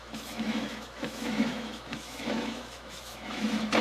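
Sewer inspection camera's push cable being pulled back out of a drain line, giving an irregular series of rubbing, scraping bursts about twice a second, with a sharp knock near the end.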